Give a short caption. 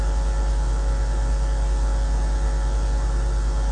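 Steady low electrical hum with faint hiss, unchanging throughout.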